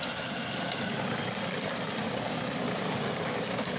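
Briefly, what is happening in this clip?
Battery-powered kids' ride-on ATV driving along a wet paved path: its electric drive motors and gearboxes whirring steadily and its plastic wheels rolling on the pavement, with scattered small clicks.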